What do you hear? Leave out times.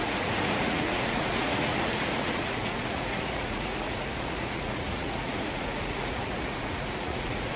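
Heavy rain pouring down steadily, an even hiss of downpour that holds at the same strength throughout.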